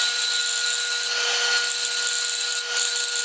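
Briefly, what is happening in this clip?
Bandsaw running with a steady motor hum, its blade cutting a 10-inch log of blue-stained pine square. The hiss of the blade in the wood starts and stops many times as the log is fed through and turned between cuts.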